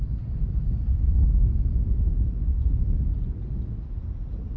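Distant thunder rolling: a deep rumble that swells about a second in and slowly dies away.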